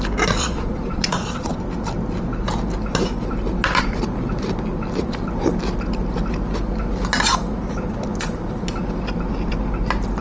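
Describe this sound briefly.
Metal spoons and forks clinking against plates while eating, in scattered sharp clicks with quiet chewing between.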